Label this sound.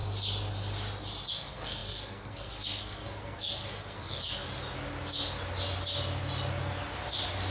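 bird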